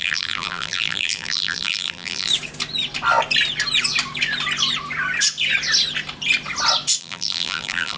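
Newly hatched chicks peeping constantly, many short, falling cheeps overlapping one another, with a faint steady low hum underneath.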